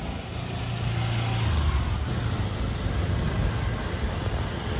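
Small motor scooter engines running, with road traffic around them.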